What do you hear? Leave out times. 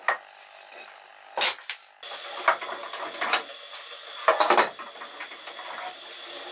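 Scattered sharp taps and knocks of wooden strips being handled and pressed onto a board.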